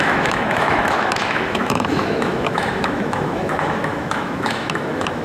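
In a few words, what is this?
table tennis ball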